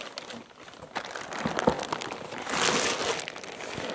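Large corrugated cardboard box being turned over on a wooden tabletop: cardboard rubbing and scraping, with a few light knocks and a longer scrape about three seconds in.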